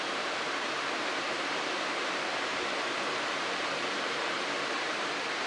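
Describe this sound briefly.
Steady, even background hiss with nothing else heard.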